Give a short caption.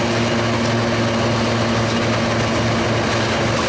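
Giant truck-mounted wood chipper running under power while chipping logs, a loud, steady heavy diesel drone mixed with a rough grinding noise.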